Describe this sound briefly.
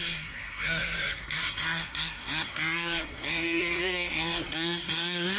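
Two-stroke gas engine of a Rovan 1/5-scale RC truck revving up and down as it is driven.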